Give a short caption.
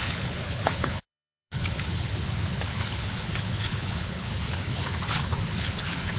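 Outdoor ambience: a steady high insect drone over a low rumble, with scattered small clicks.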